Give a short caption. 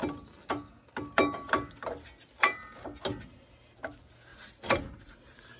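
Metal-on-metal clanks and knocks, with short metallic rings, as a brake caliper is worked down over new pads onto the front brake of a Ford F350 Super Duty.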